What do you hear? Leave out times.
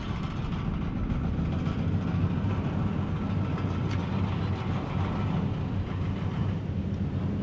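Hitachi ZX870 high-reach demolition excavator's diesel engine running under load with a steady low drone, over a continuous rumbling, crunching noise of concrete silo walls being broken and debris coming down.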